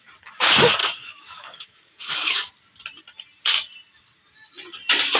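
Handling noises from a red plastic shopping basket and the crinkly snack packets inside it: several short rustling, crunching bursts, the loudest about half a second in, with a sharp knock about three and a half seconds in as the basket is set down.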